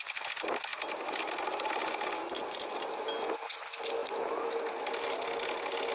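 Hand ratchet clicking rapidly as its socket runs out the caliper mounting bracket bolts, already broken free with a breaker bar. A faint steady hum comes in about two and a half seconds in.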